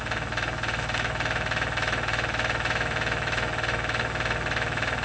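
Steady mechanical hum with a fast, even flutter and a few faint steady tones, from machines running in the room.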